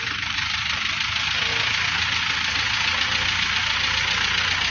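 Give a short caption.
Mobile crane's engine running hard, with a steady low hum under a loud rushing mechanical noise.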